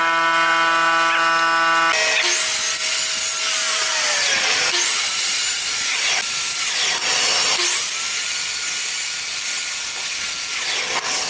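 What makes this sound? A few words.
miter saw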